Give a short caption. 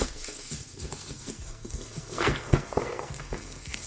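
Plastic shrink wrap being peeled and torn off a cardboard game box, crinkling steadily with a few sharp louder crackles.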